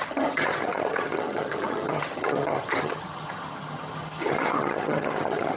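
Plastic ball rattling and clicking around a cat's circular track toy as a cat bats it with its paw, in two bouts of quick clicks with a short lull between them.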